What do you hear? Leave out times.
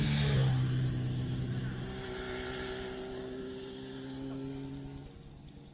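Motorcycle engine running under way, heard from the rider's own bike.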